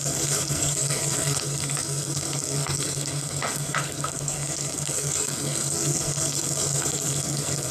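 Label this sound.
frying pan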